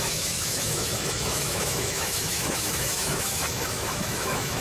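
Steam tank locomotive moving along the track with a steady hiss of steam over a low rumble.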